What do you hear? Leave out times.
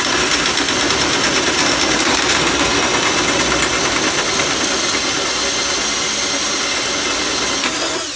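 Cordless drill spinning a hole saw in a tubing notcher, cutting a notch into a metal pipe.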